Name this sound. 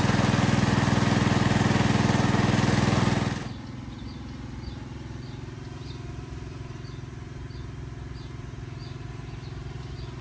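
engine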